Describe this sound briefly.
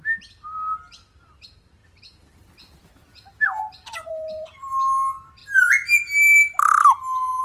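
Pied butcherbird singing close by: a series of clear, fluting whistled notes, many gliding downward. After a short pause the notes grow longer and louder.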